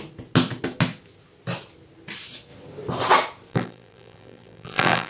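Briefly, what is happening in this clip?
Handling bread dough and utensils on a kitchen countertop: irregular knocks, thumps and rustling.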